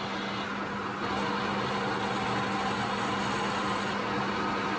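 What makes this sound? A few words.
lathe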